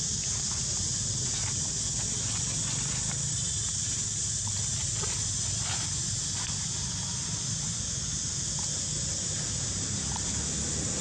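Steady outdoor background hiss over a low rumble, with a few faint, scattered ticks.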